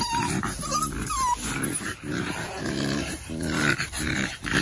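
Young exotic bully puppies play-growling: a run of short, low growls one after another, with a few brief high whimpers in the first second and a half.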